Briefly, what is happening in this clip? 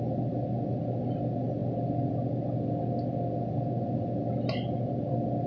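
Steady low hum of room background noise.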